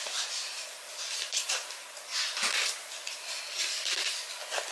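Small cardboard gift box and its ribbon being handled and unwrapped: soft rustling and scraping with a few light clicks, the sharpest a little under three seconds in.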